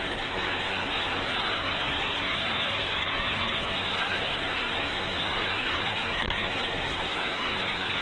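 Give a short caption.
Loud, steady static hiss from a dashcam's recording.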